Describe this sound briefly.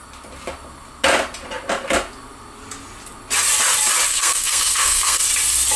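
A few scattered knocks of things being moved about on a kitchen counter.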